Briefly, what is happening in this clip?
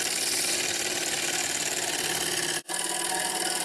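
Small Stirling engine running steadily at speed on an HHO torch flame, a continuous mechanical whir over the hiss of the flame, as it spins a tiny DC motor used as a generator.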